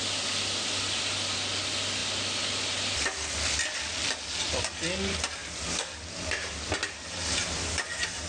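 Diced cuttlefish and grated tomato sizzling steadily in hot oil in a steel paella pan. From about two and a half seconds in, a metal spoon stirs and scrapes against the pan with many sharp clicks.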